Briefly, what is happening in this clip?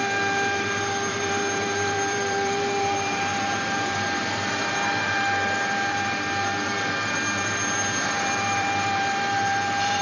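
Spindle of a 4-axis CNC engraving router running at steady speed, a constant whine with several fixed pitches, during a test run of a newly loaded job file.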